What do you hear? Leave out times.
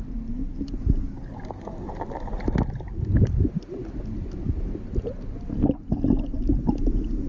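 Muffled underwater noise from a submerged camera: water moving and rumbling around the housing, with scattered dull knocks and clicks.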